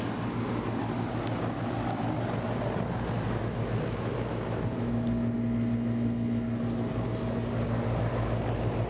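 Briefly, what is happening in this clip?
1993 Janitrol 4-ton central air-conditioner condenser running, loud: the Bristol reciprocating compressor's steady low hum under the rushing air of the condenser fan. It grows louder as the microphone comes close to the fan grille.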